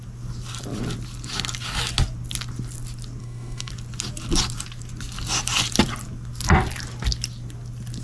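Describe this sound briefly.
Knife cutting and scraping raw chicken thighs off the bone, the skin and fat tearing away in short scattered rips and crackles.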